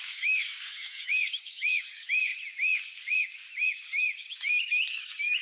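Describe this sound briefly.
Several songbirds singing and calling together, faint.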